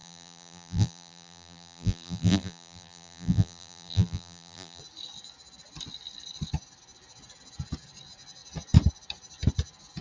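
Computer keyboard keys pressed slowly and irregularly, a dozen or so separate clicks and knocks as a few letters are typed.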